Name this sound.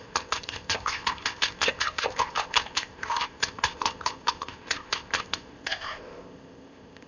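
chopsticks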